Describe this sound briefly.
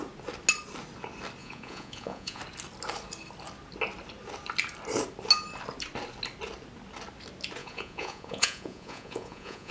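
Metal fork and spoon clinking and scraping against ceramic bowls, with a few sharper knocks, amid close-miked chewing of bakso meatball soup.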